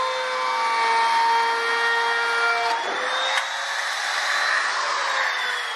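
Small electric trim router running and cutting along the edge of an aluminum sheet stiffener, a steady high motor whine over the cutting noise. The motor winds down near the end.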